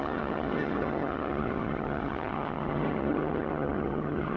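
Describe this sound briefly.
Boeing 737-800's CFM56 jet engines at takeoff power during the takeoff roll.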